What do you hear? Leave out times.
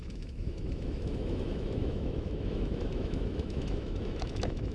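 Wind buffeting a helmet-mounted camera's microphone as a mountain bike is ridden fast down a dirt trail, with a steady low rumble and frequent sharp clicks and knocks from the bike's tyres, chain and frame rattling over the ground.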